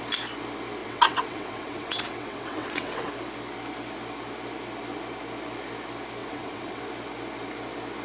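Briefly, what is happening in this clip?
Small metal clicks and clinks from a pin-tumbler padlock being handled and taken apart with tools.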